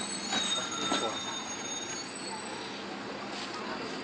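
Busy city-street background: a steady hum of noise with several thin, high-pitched squealing tones held over it, and passers-by talking indistinctly.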